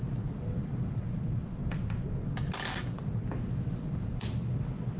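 Metal scoopula clinking against a glass test tube and the lab bench as table salt is transferred: a few light taps, a brief louder scrape about halfway through, and a sharp click near the end, over a low steady hum.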